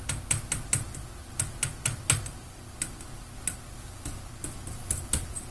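Fingertip tapping quickly and repeatedly on the glass envelope of a hot 6V6 power tube: a string of faint, sharp clicks in quick runs, a touch test of how hot the tube is running.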